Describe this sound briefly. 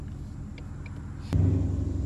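Ford Mustang GT's 5.0 L Coyote V8 through a straight-piped MBRP cat-back exhaust, idling with a short blip of the throttle.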